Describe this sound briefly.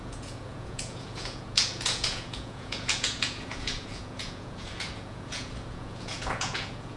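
A run of light, irregular clicks, taps and crinkles from hands handling a small clear plastic parts bag and small hardware on a desk.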